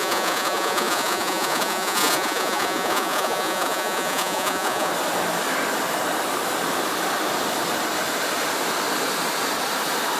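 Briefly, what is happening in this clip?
High-pressure washer jet spraying water onto a car's alloy wheel.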